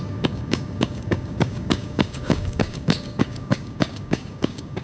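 Running footsteps on a concrete sidewalk, about three steps a second, growing louder toward the middle and then fading away, over a faint steady hum.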